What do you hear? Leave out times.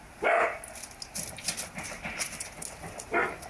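Presa Canario puppies at play.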